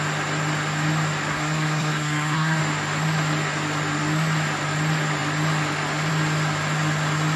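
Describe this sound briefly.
A few light clicks and knocks.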